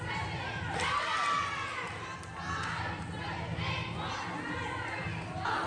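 A group of young women shouting and cheering over one another as a cheer stunt goes up, with a steady low hum underneath.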